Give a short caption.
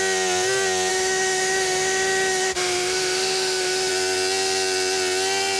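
Small two-stroke Stihl MS 170 chainsaw, running an aftermarket replacement engine, carving yellow pine. Its engine pitch drops sharply and climbs back again and again through the first two-thirds.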